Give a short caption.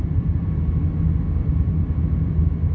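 Steady cabin noise of an Airbus A319 climbing after takeoff, heard inside the cabin by the wing: a loud, even low rumble of engines and airflow with faint steady whining tones over it.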